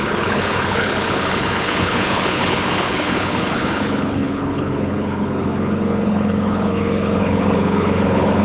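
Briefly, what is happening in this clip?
Renault Laguna II engine idling steadily, with a few sharp clicks.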